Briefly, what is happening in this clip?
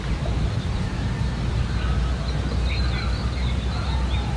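Birds calling.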